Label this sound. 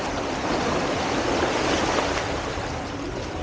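waves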